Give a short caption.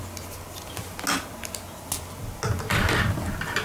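Plastic K'nex rods and connectors clicking as they are snapped together by hand: scattered sharp clicks.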